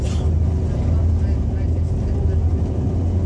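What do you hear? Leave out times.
Jet airliner engines heard from inside the passenger cabin during the takeoff roll.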